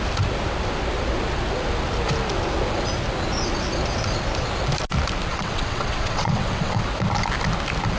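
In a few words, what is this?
bird pecking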